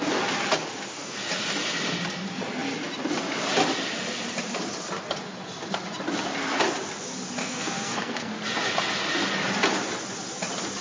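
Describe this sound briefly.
Candy cup filling and labelling line running: a steady mechanical clatter from the conveyor and machines.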